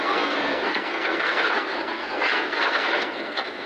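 Rally car running flat out on a gravel stage, heard from inside the cabin: steady tyre and gravel noise with the engine, the engine's note dropping away under a second in as the car slows from about 130 to 90 km/h for the next corner.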